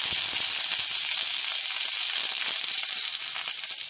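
Chopped onions and curry leaves sizzling loudly as they drop into hot oil in a stainless steel kadai with tempered mustard seeds and dals, a steady hiss with a few sharp pops.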